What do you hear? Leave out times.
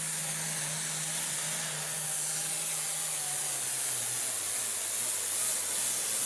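Turbocharged International 1466 diesel pulling tractor at full throttle dragging the weight sled, its engine pitch sinking slowly as it lugs down under the growing load.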